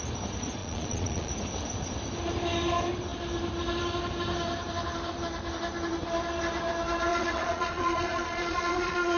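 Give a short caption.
Long passenger train of CFR coaches rolling slowly into the station: a steady rumble of wheels on rails with a faint high squeal.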